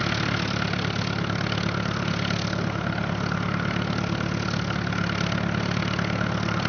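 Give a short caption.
Fordson Major tractor engine running steadily under load, pulling a plough.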